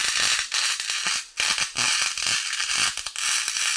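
MIG welder arc crackling and sputtering as a bead is laid on car body steel. It comes in several runs broken by brief pauses, where the trigger is let off between tacks.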